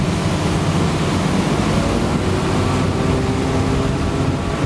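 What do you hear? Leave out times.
Motorboat running under way towing a tube, with water rushing in the wake and wind buffeting the microphone.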